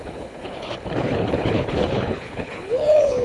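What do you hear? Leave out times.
Wind buffeting the microphone of a camera on a moving road bike, with road noise, swelling and fading unevenly.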